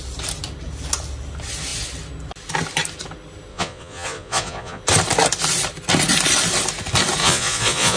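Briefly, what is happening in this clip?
Plastic clamshell tray of baby spinach being handled and opened: clicking and crackling plastic.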